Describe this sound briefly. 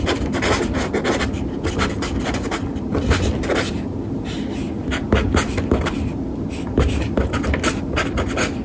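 A red colored pencil scratching across watercolor paper in quick, irregular handwriting strokes, with short pauses between characters.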